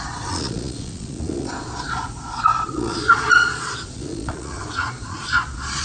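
A few short, faint squeaks of a marker writing on a whiteboard, bunched about two and a half seconds in; otherwise near silence.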